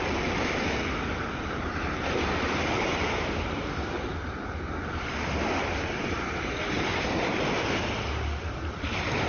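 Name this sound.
sea waves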